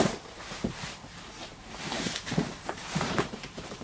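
A backpack being swung onto the shoulders: irregular rustling of the bag and clothing, with a few soft knocks and footsteps.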